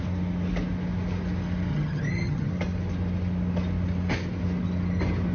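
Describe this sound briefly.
Diesel-hauled passenger train rolling slowly past.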